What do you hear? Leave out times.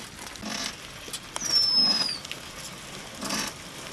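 Cycle rickshaw rolling along a road: irregular rattles, knocks and creaks from the frame and pedalling.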